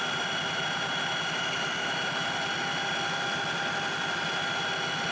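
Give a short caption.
Cabin noise of a CH-47J Chinook helicopter in flight: a steady high-pitched whine over a continuous heavy drone.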